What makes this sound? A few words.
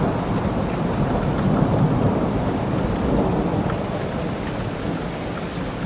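thunderstorm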